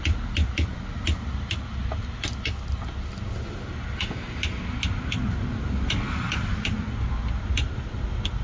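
The Midland 77-805 CB radio's rotary channel selector clicking through its detents one channel at a time, about nineteen clicks in irregular runs, some in quick succession and some a second or more apart. A faint steady hum sits underneath.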